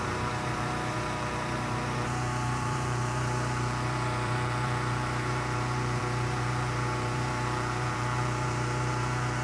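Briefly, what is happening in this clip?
Petrol-engine inflator fan running steadily as it blows cold air into a hot-air balloon envelope. This is the cold-inflation stage, before the burner is lit.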